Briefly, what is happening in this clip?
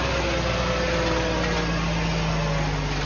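Diesel engine of a heavily loaded Hino truck pulling slowly past, its pitch rising and falling with the revs.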